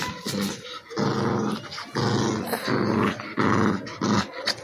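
Small dog growling in play as a hand wrestles with it, in about four rough growls of roughly a second each.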